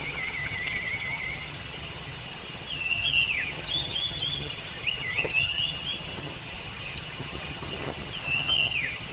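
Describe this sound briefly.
Small birds calling.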